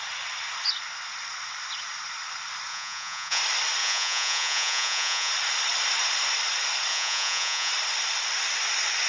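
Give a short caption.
Fast-flowing floodwater rushing over pavement and through an overflowing creek, a steady noise of moving water.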